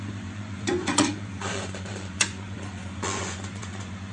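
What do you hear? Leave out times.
Steady low hum.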